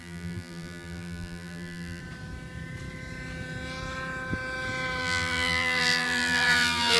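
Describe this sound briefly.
OS .46 two-stroke glow engine of a radio-controlled model airplane buzzing in flight. It grows steadily louder as the plane comes in.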